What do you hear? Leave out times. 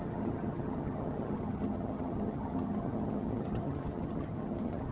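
A 2014 Jaguar XKR's supercharged 5.0-litre V8, with tyre and road noise, heard inside the cabin while the car cruises at a steady engine speed.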